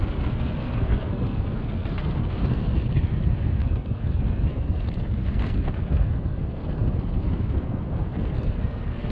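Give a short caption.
Mountain bike descending a rough dirt trail: heavy wind rumble on the microphone, with frequent knocks and rattles from the bike over the bumps.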